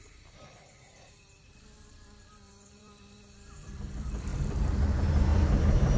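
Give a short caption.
A washing machine drum spinning up: a rising rush and rumble with a climbing whine, settling into the steady low hum of washing machines running.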